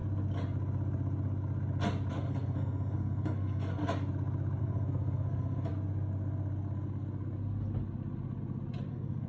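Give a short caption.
Kubota KX91-3 mini excavator's small diesel engine running steadily under load as it digs, with scattered sharp clanks from the arm and bucket working the soil.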